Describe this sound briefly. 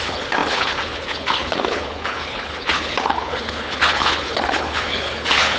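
Tennis rally on a clay court: sharp pops of racquets hitting the ball back and forth, with ball bounces and the players' shoes scuffing on the clay, over a low hum of the crowd.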